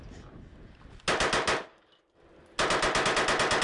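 AR-15 carbine with a Slide Fire bump-fire stock firing 5.56 rounds in rapid, full-auto-style bursts. A short burst comes about a second in, then after a brief pause a longer burst of over a second.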